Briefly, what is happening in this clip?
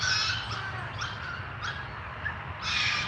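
A small bird calling in short chirps: a few scattered calls early on.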